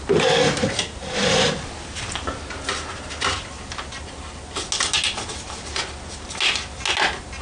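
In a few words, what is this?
RC truck motor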